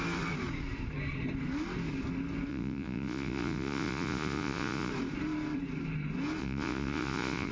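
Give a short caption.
Tuff truck's engine revving hard, its pitch swinging up and down rapidly as the throttle is worked over a rough dirt course.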